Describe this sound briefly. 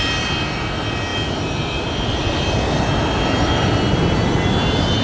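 Boeing 727-200's three Pratt & Whitney JT8D turbofans running with a steady high whine over a rushing roar as the jet taxis onto the runway.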